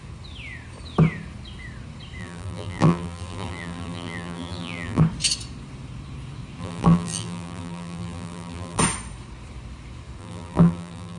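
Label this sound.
throwing knife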